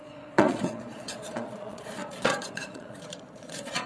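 Metal parts of a microwave oven being handled, giving sharp clinks and knocks: a loud one about half a second in, another about two and a half seconds in, and lighter clicks between.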